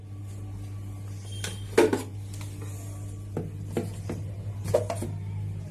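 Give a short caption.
Steel mixer-grinder jar and its lid clinking and knocking as they are handled and set on the base.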